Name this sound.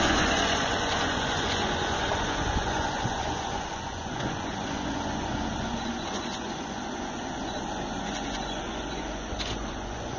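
vehicle engine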